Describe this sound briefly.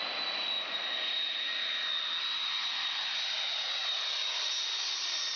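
Boeing 747's four jet engines on landing approach, flying low overhead.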